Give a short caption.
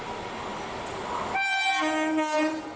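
WAP7 electric locomotive horn.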